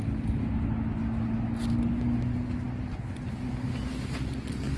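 A motor vehicle engine running with a steady low hum, like road traffic; its pitch shifts slightly near the end.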